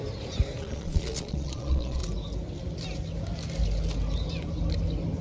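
Leaves and twigs rustling with scattered small crackles as a kitten paws and moves about in leafy undergrowth.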